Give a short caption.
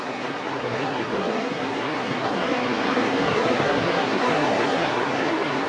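Sea surf washing against a rocky shore below cliffs.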